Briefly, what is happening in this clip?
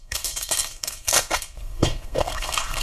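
Wrapper being torn and peeled off a plastic toy capsule ball, with crinkling and a few sharp plastic clicks as the capsule is opened.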